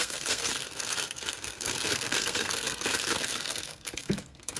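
Clear plastic packaging crinkling and rustling as it is handled, a dense crackle of small crackles that eases for a moment about four seconds in.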